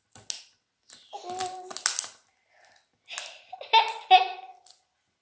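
Young children's short wordless vocal sounds and babbling, several brief utterances with gaps between them, plus a few sharp clicks.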